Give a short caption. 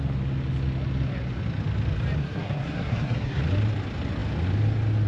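A car engine running at changing revs, its pitch stepping and rising a few times as it pulls, with indistinct voices in the background.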